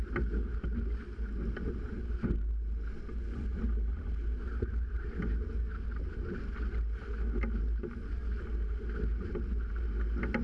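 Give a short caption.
Steady, loud wind rumble on the microphone, with water rushing and slapping along the hull of a Melges 24 sailboat driving upwind in 30-plus-knot winds. There are occasional brief knocks.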